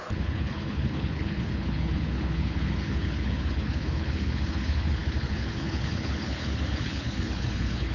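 Cars running on a road close by: a steady low engine rumble with road noise, starting abruptly a moment in.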